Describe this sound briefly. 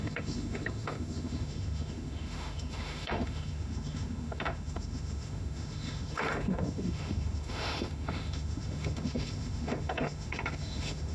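Wooden poles knocking and clattering against each other as they are lifted and stacked by hand: scattered light knocks, with a few sharper ones.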